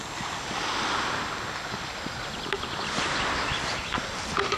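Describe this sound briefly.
Wind rushing over the microphone.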